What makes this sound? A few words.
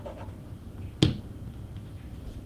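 glue bottle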